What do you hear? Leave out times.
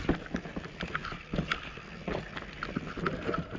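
Mountain bike riding down a dirt forest singletrack: tyres rolling over the earth with frequent clattering knocks from the bike jolting over bumps and roots, and wind on the microphone.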